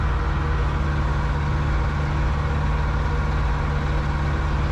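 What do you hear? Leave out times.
Zetor 7245 tractor's four-cylinder diesel engine running steadily under load, heard from inside the cab, as it pulls a loaded wheat trailer.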